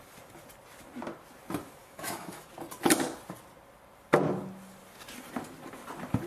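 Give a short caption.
Plastic air filter housing being handled and pushed back into place: irregular clicks, knocks and rattles of hard plastic.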